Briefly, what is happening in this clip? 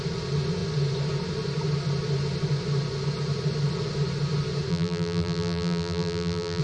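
Steady underwater machine hum from the salmon tank's water-circulation equipment: a constant low drone with a few fixed higher tones over an even hiss of flowing water, unchanging throughout.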